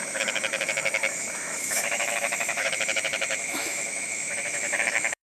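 Frogs calling: fast pulsed trills in bursts of about a second, one after another, which cut off suddenly near the end.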